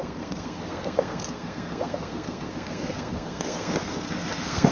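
River water lapping and trickling against the side of an inflatable boat, with a few faint knocks.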